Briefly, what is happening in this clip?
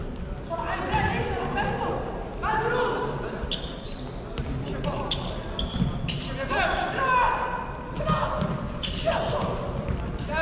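Futsal game in an echoing sports hall: repeated knocks of the ball being kicked and bouncing on the hard court, mixed with indistinct shouts from players and chatter from spectators.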